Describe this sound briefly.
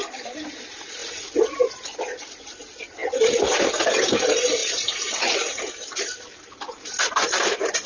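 Kitchen tap running into a sink as dishes are washed by hand: splashing water.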